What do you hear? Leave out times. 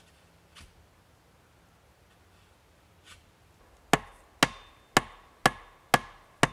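Hatchet striking a short wooden stake: a few faint knocks.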